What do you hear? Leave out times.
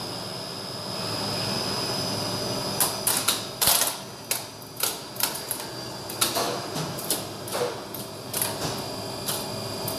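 Relays in a 1971 Flohr Otis relay-type 98 UCL lift controller clicking and clattering as they pick up and drop out, over a steady machine-room hum.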